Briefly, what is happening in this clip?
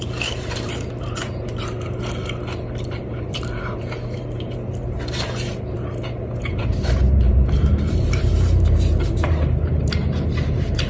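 Close-miked chewing and biting of a burrito and tortilla chips, with scattered sharp crunches.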